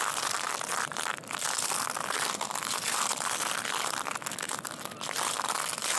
IJmuiden, Nederlands - Walking on shells
Walking on shells. It's an accumulation of Solen. It's the particularity of the Zuid-Holland beaches.